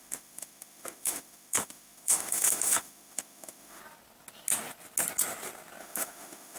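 Irregular light clicks and ticks of a metal transfer tool and latch needles against the needle bed of a Passap knitting machine as stitches are bound off by hand, with a cluster of clicks about two and a half seconds in and a sharp one about four and a half seconds in.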